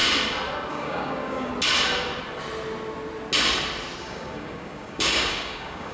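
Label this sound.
barbell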